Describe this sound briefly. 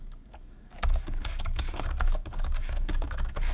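Typing on a computer keyboard.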